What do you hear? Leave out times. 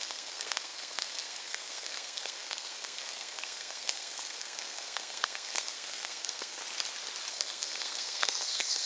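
Light rain pattering on leaves and leaf litter: a steady hiss scattered with small sharp drop ticks.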